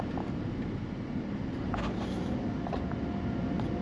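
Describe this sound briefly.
Road noise inside a car driving slowly in traffic: a steady low rumble of engine and tyres, with a few faint clicks scattered through it.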